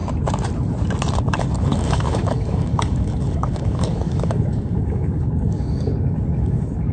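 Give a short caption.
Close small clicks and rustles of hands handling fishing tackle (hooks, line and a plastic hook box).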